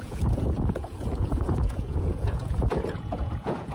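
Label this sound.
wind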